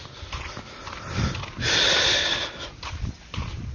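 A single breathy rush of air close to the microphone about two seconds in, like a person's sniff or sharp exhale, over a faint low rumble.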